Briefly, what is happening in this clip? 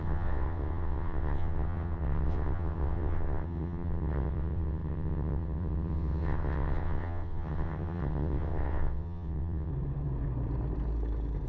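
Onboard sound of a Tillotson 225 single-cylinder four-stroke kart engine racing at full throttle, its revs climbing and dropping again and again through the corners, with other karts' four-stroke engines running close by.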